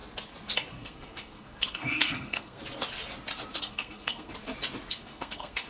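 Close-miked eating sounds of people chewing pancake and dumplings: chewing and lip-smacking heard as many short, irregular clicks.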